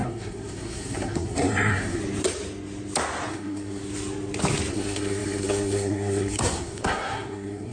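Large butcher's knife striking a wooden cutting block as a lamb carcass is cut apart, about seven sharp knocks spread unevenly. A steady hum runs underneath.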